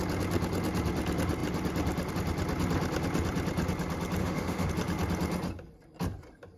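Embroidery machine stitching a tack-down line in rapid, steady needle strokes, which stop about three-quarters of the way through. A few separate clicks follow.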